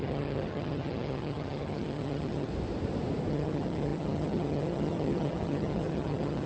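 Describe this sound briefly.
Ocean surf.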